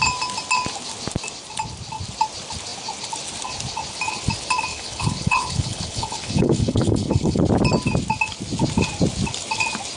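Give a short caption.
Bells on a grazing goat herd clinking irregularly.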